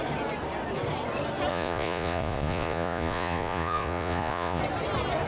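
Indistinct chatter of many voices from spectators and players along the sideline of an outdoor football game, with a few low knocks, the loudest a little before halfway.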